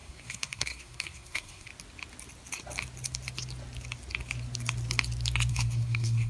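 A cat biting and chewing on a plastic toothbrush while its bristles scrape her teeth: a run of faint, irregular small clicks. A low steady hum comes in about halfway through and grows louder.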